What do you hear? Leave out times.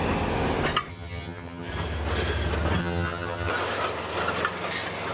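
A John Deere 2730 combination ripper rattling and clanking as its discs and shanks tear through corn stalks behind a John Deere four-wheel-drive tractor.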